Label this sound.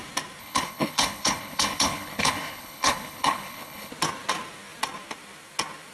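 stylus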